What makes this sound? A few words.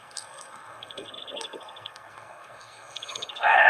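livestock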